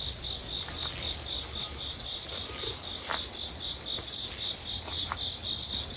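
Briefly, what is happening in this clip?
A steady, high-pitched chorus of insects shrilling with a regular pulse.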